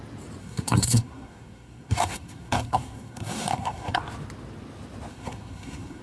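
A car key being handled: a loud knock about a second in, then a string of short metallic clinks and rattles as the key and its ring are moved about.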